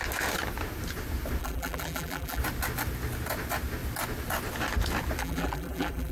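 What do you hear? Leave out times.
Crunchy rolled corn tortilla chips (Takis) being bitten and chewed close to the microphone.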